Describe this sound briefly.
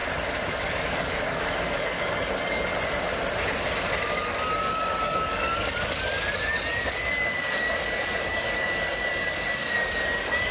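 Two TEM2 diesel locomotives pulling away under power with a train of tank wagons.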